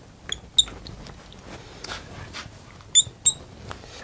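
Marker squeaking on a glass lightboard: four short, high chirps in two pairs, about a third of a second apart within each pair, the second pair near the end as an equals sign is drawn.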